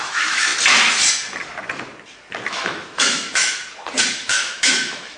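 Steel stage swords clashing again and again in a choreographed fight, the blows coming quickly in the second half, some leaving a short metallic ring, mixed with thuds of stamping footwork; a voice cries out at the very start.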